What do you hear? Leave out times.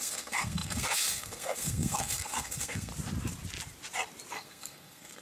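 A large dog, a boerboel, panting and snuffling close by.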